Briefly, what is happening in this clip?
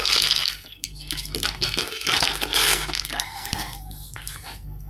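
Clear plastic jar of crumbly food being rolled and pushed across a hard floor, giving irregular crunching, scraping and rattling.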